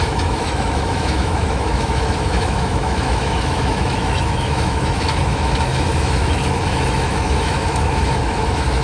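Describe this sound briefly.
Mobile bitumen drum mixer running: a continuous, loud mechanical din from the rotating drum and its engine-driven machinery, with a steady high hum throughout.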